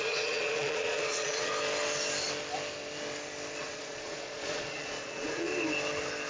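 Aimex DT-6502 pressure washer running, its motor humming steadily under the hiss of the water jet rinsing a motorcycle. The sound gets quieter about two seconds in while the hum carries on.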